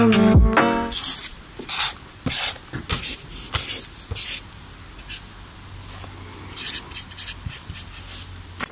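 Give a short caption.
Writing and marking on workbook paper with a pen and a felt-tip highlighter: short scratchy strokes and light taps coming in irregular runs.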